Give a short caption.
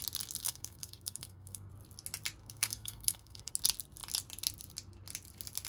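Foil wrapper of a Cadbury Dairy Milk lollipop crinkling and tearing as fingers pick and peel it open, in irregular crackling bursts.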